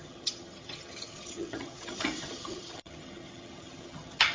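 Water poured from a glass into a clay pot of frying onion-tomato masala, to keep the masala from burning, with a few short splashes and one sharper, louder sound near the end.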